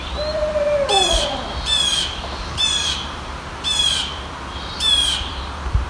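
A small bird giving a short rattling call about once a second, five times, the kind of scolding songbirds use when mobbing an owl. A lower sliding call is heard near the start.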